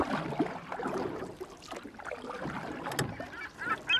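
Outdoor background noise with a sharp click about three seconds in, then short, repeated bird calls near the end.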